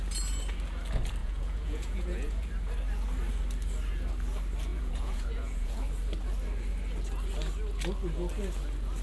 Tournai, Belgium - Sunday Flea Market
Tournai flea market on Sunday morning
Wallonie, België / Belgique / Belgien, 27 February 2022